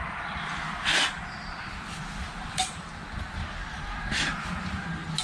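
Small camping kit being handled: a short rustle about a second in, a sharp metallic clink near the middle, another brief rustle, then two quick clicks near the end, over faint low background noise.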